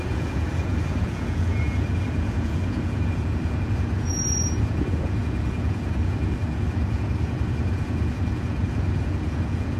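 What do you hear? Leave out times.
Train running on the rails.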